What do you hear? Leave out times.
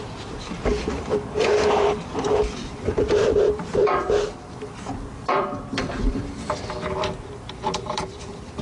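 Hands working a starter motor's wiring plug: scattered clicks, knocks and rubbing of plastic and metal, over a faint steady hum.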